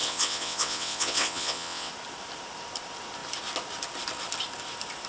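A razor knife scraping and cutting through a thin wooden dowel, with scattered sharp clicks, the loudest about one and a half seconds in.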